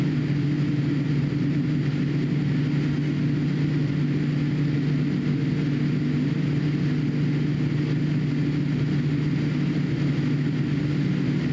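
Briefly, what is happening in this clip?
Cabin noise inside a Boeing 787-8 jetliner taxiing: a steady low drone from the engines at taxi power.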